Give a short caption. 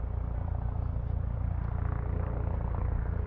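Bell 429 twin-turbine helicopter hovering low: a steady rotor beat under the whine of the turbines, growing gradually louder.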